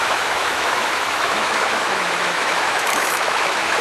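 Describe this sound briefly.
Small mountain trout stream running: a steady rush of flowing water.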